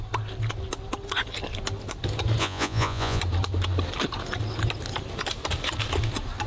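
Close-up eating sounds: crispy fried chicken being crunched and chewed, a dense run of sharp, irregular crackling clicks.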